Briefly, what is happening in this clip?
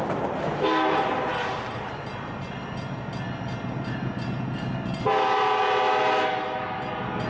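Union Pacific SD70ACE diesel locomotive running light and sounding its air horn in about eight blasts, mostly long, with short gaps between them: grade-crossing signals.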